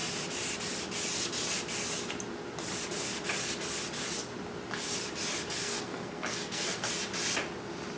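Hand sanding with 600-grit sandpaper on a small block, rubbed back and forth over a painted bumper and polyester glazing putty: a scratchy rasp of short strokes, about three a second, with a few brief pauses. The sanding is levelling down runs in the fresh paint.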